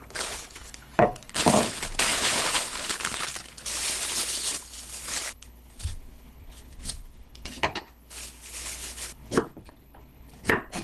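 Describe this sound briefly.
Chef's knife chopping broccoli and bell pepper on a wooden cutting board, each cut ending in a knock of the blade on the wood.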